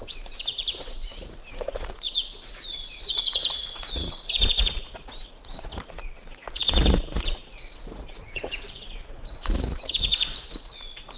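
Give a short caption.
Small birds chirping in quick repeated trills of short high notes, with a few soft low thumps between them.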